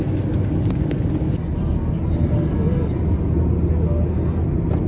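Steady low rumble of a car's engine and tyres on the road, heard from inside the moving car, with a couple of sharp clicks about a second in.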